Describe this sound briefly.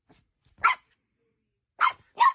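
French bulldog puppy barking.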